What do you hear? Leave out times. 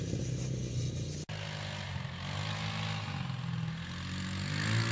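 TaoTao 150cc four-stroke ATV engine running under a rider, revving up and easing off with the throttle.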